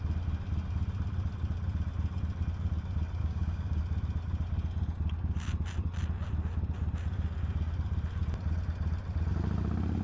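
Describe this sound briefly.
Harley-Davidson V-twin motorcycle engine running under way, its pitch climbing and dropping with the throttle.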